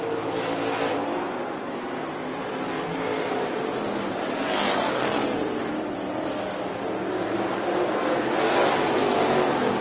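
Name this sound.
race car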